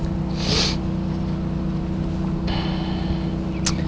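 A steady low hum with a short sniff just under a second in.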